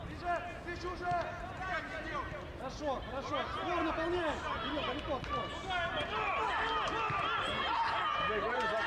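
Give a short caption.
Players and coaches shouting on a football pitch, the voices too distant to make out.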